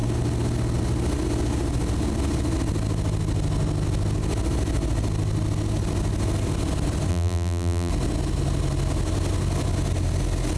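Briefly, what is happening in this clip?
Van's RV-7A's piston engine and propeller running steadily, heard inside the cockpit on approach to landing. The low engine note shifts slightly a couple of times.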